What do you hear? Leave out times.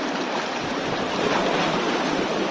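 Shallow river rushing over a stony riffle: a steady babble of fast water.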